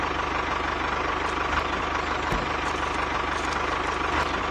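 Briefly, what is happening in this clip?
An engine running steadily at idle: an even, unbroken drone with a constant thin whine, and a few faint knocks.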